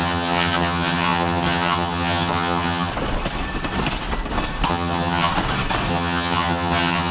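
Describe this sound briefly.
Passenger coaches rolling past close by: a steady rumble of steel wheels on rail, with repeated clacks as the wheels cross the rail joints.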